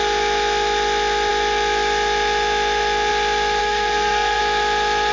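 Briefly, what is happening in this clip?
Muller Motor replication, a pulse-driven magnet motor, running under its own power at about 3000 RPM. It gives a steady, unchanging whine made of several pitches at once.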